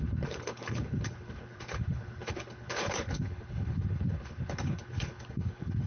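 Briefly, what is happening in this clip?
Irregular light clicks and taps of metal parts of a Daiwa World Spin 4000 spinning reel and small tools being handled during assembly, with soft handling bumps between them.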